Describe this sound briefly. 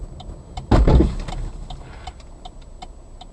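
Car interior on the move.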